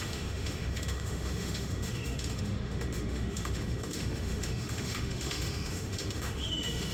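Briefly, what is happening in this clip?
Dry sand-cement chunks crushed and crumbled by hand in an unglazed clay pot: continuous gritty crunching and crackling as the lumps break and the grit rubs against the pot. A steady low rumble runs underneath.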